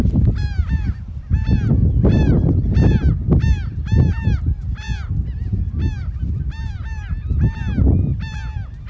Soundscapes > Nature
Sea birds and wind
Recorded on iPhone16
birdsong, shore, nature, birds, field-recording, bird, beach